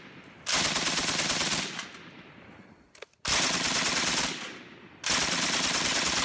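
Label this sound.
machine gun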